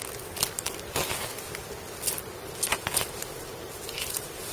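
A knife cutting through a deer's hide and membranes as the skin is pulled back, heard as a handful of short, irregular scratchy tearing strokes.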